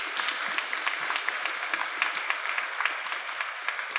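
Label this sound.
applause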